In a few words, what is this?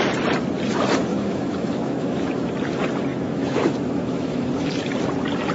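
motor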